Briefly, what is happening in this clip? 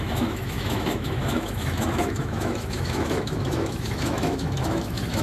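Welger AP 730 small square baler running off a tractor's PTO, the tractor engine running steadily under a continuous mechanical clatter from the baler's drive.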